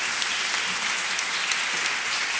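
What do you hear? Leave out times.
Audience applauding: dense, steady clapping from many hands that keeps up without a break.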